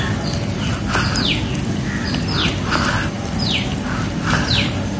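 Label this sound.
bird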